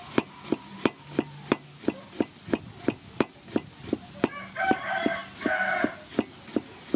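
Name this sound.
cleaver chopping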